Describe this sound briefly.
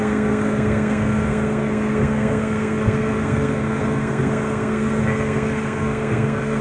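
Motorboat engine running steadily at speed while towing an inflatable tube, heard from on board over the rush of water past the hull.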